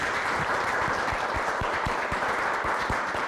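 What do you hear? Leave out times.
Audience applauding.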